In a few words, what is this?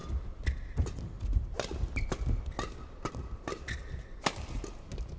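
badminton rally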